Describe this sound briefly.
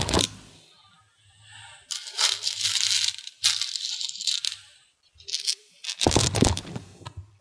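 Dried mung beans rustling and crackling as they are stirred and poked inside the ear of a binaural dummy-ear microphone.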